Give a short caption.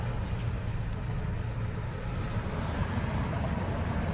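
Road traffic passing close by: trucks and pickups towing trailers, with engines running and tyre noise on the road.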